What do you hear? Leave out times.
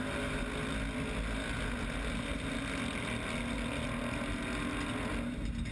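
Citroën 2CV's air-cooled flat-twin engine running hard under racing load, heard from inside the cabin, its pitch rising and falling with throttle and gear changes.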